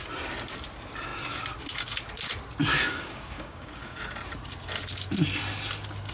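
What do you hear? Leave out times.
Hands working at a wiring harness and its corrugated plastic loom in an engine bay, giving scattered small clicks, taps and rustles.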